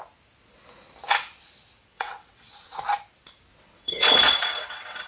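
Handling noise from the opened aluminium iPad rear case and a repair tool: a few soft clicks and scrapes, then a louder clatter with a brief metallic ring about four seconds in.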